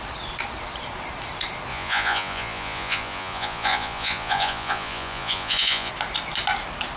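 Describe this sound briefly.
Screwdriver clicking and scraping in the screws of a mechanical fuel pump as they are tightened, with scattered small knocks of metal parts and tools on a workbench.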